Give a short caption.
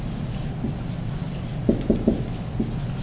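Dry-erase marker writing on a whiteboard.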